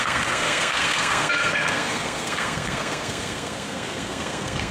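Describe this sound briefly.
Storm wind and rain from Hurricane Sandy: a steady rushing noise with wind buffeting the microphone.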